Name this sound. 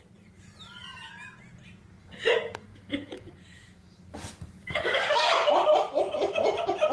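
laughter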